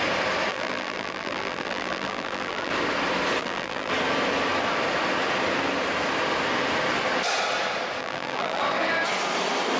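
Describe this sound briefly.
Steady, loud mechanical running noise from machinery.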